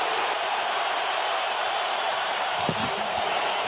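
Stadium crowd noise, steady and unbroken, with a brief faint voice about two and a half seconds in.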